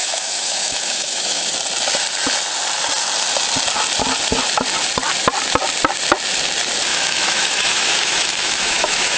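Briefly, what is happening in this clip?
Food sizzling steadily as it fries in a Trangia frying pan.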